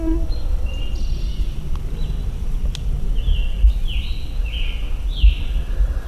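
Walking through woodland leaf litter, with footsteps and a low handling rumble on the camera microphone. In the middle, a songbird sings a run of about half a dozen short, slurred high notes.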